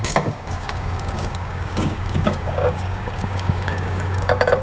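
Light metallic clicks and taps as a suspension bolt and the new rear upper control arm are handled and fitted at the rear knuckle: one sharp click at the start, a few faint ticks and a short cluster of clinks near the end. A steady low hum sits under them.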